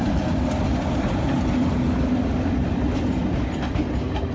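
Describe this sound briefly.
Class 37 diesel locomotive 37716 hauling a rake of coaches past.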